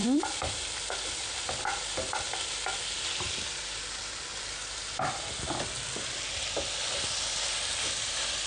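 Minced meat frying in a pan with a steady sizzle as peas and carrots are tipped in and stirred with a wooden spoon. Several sharp knocks of the spoon against the pan, the loudest about five seconds in.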